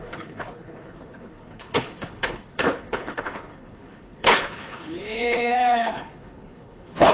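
Skateboard on concrete: a run of light clacks from the board and wheels, then a loud slap of the board on the ground about four and a half seconds in and another near the end. Between the two slaps a person gives a short vocal cry.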